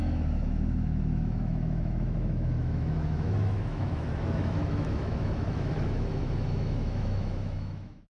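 Kenworth semi-truck's diesel engine rumbling as the loaded rig pulls slowly away past the listener. The sound fades out about seven and a half seconds in.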